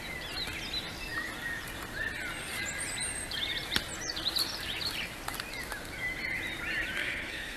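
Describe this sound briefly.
Several songbirds singing in overlapping, chirping phrases: a pre-dawn chorus in spring forest.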